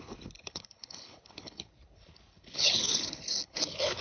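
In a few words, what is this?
handling noise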